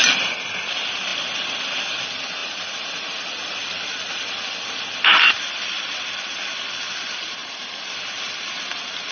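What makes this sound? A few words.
frying pan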